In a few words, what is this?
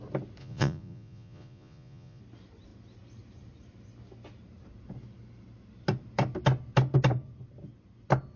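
hammer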